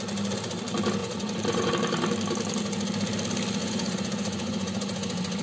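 Juki sewing machine running steadily, stitching through fabric with a fast, even needle rhythm over a motor hum. This is a test run after its hook timing was reset to cure the thread breaking, and it runs without the thread snapping.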